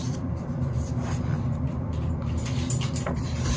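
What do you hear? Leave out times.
Pages of a photobook being turned by hand: soft paper swishes and rustles with small taps, over a steady low hum.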